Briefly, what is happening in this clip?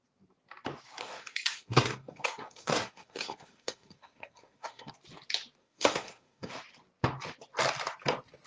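Cardboard hobby boxes and foil card packs being handled and opened: a quick run of crackles, scrapes and taps of cardboard and wrappers.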